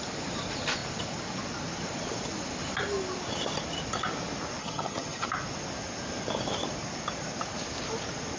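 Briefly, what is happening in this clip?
Crickets chirring steadily and high-pitched, with a scatter of sharp, irregular taps and knocks.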